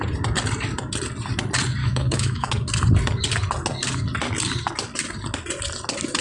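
Footsteps of several people walking in sandals on a concrete road: an irregular run of light slaps and taps, several a second, over a faint low hum.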